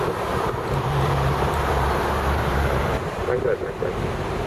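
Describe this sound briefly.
Wind buffeting the microphone on a moving sightseeing bus, a heavy low rumble and hiss over the bus and street traffic.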